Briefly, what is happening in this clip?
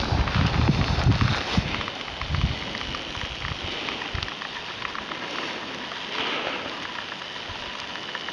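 Wind buffeting the camera microphone.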